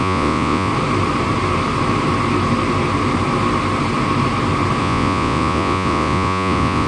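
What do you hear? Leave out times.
Trane CVHF centrifugal chiller compressor running steadily at part load, inlet guide vanes about 30% open, a steady high whine over a broad machine noise with no pulsing.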